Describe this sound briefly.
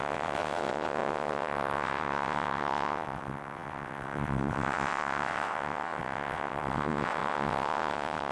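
Heavy lorries passing one after another on a motorway: tyre and engine noise swells and fades several times, with wind buffeting the microphone.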